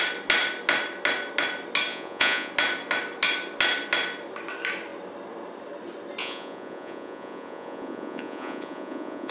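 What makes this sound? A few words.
hammer and anvil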